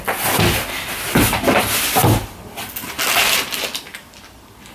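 Rummaging through a plastic carrier bag and a cardboard box: rustling plastic and cardboard with a few dull knocks, three of them in the first two and a half seconds.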